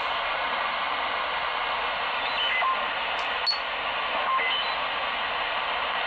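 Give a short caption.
Radio Shack HTX-10 10-meter transceiver's receiver hissing on upper sideband as the dial is tuned across an empty band.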